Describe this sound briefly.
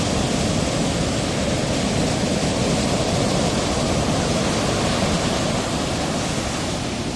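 Steady wash of ocean surf, a continuous rushing noise that swells and eases slowly.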